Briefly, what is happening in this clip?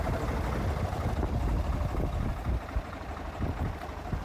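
Scania R500 truck's diesel engine idling with a steady low rumble.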